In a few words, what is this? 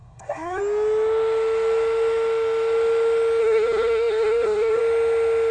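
air pump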